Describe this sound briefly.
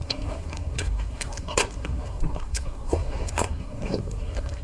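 Close-miked chewing and crunching of oatmeal topped with almonds and Oreo cookies, with many small crisp clicks.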